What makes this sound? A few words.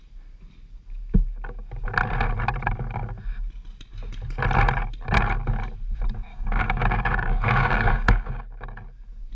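breathing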